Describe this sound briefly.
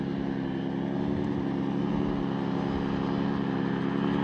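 Single-seat gyrocopter's engine and propeller droning as it flies low overhead, the pitch sweeping down as it passes.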